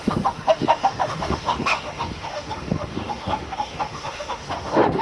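Chickens clucking in a coop: a steady scatter of short clucks, with a louder burst of sound about four and a half seconds in.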